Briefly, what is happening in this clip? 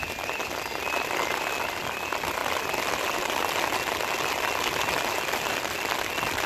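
Heavy rain hissing steadily on the road and cars. Over the rain, the level crossing's pulsing high-pitched warning alarm sounds while the barriers lower.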